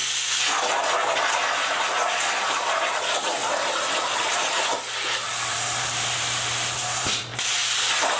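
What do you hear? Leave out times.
CNC plasma torch cutting steel plate.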